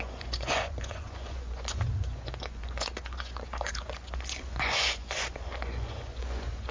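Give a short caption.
Flaky egg-yolk pastry being bitten and chewed close to the microphone: irregular crisp crunches and crackles as the layered crust breaks, with softer chewing between bites.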